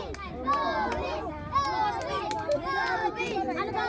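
A group of children talking and calling out over one another, several high-pitched voices at once, with a few short sharp hand claps among them.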